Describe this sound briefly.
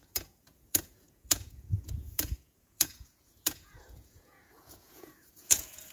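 Willow rods being worked by hand at the top of a woven willow panel, making a string of sharp, uneven clicks and snaps.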